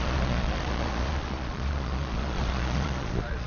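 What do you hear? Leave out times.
Wind buffeting the microphone at the bow of a moving motorboat, over a low steady engine rumble and water noise.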